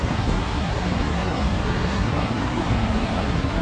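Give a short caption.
Waterfall and whitewater rapids: a steady rush of heavy water.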